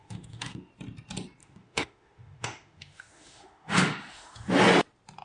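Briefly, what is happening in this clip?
Small magnetic balls clicking and clattering as they are handled and snapped together, in irregular bursts of rapid clicks with short pauses between.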